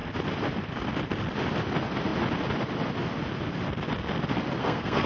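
Strong, gusty wind buffeting the microphone, a dense rushing roar with no let-up, from the winds around a large tornado.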